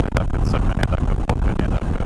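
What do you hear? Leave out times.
Steady rush of wind and engine noise from a Suzuki V-Strom 650 riding at highway speed, picked up with the helmet visor closed.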